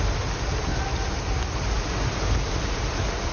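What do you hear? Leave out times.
Heavy rain falling steadily over floodwater running in the street.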